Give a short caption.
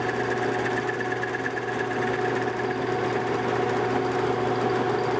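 Metal lathe running at speed, with a steady whine and hum from its motor and gearing.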